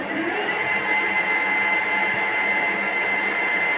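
Victor lathe's three-phase motor, fed from a single-phase to three-phase inverter, spinning the spindle up on its acceleration ramp. The whine rises in pitch over the first second, then the lathe runs steadily with a high-pitched whine.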